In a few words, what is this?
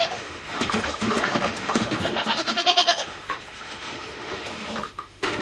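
goat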